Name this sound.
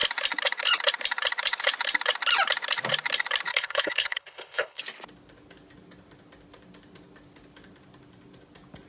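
keyboard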